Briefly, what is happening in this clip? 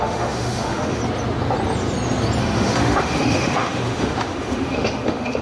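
A train running on nearby tracks.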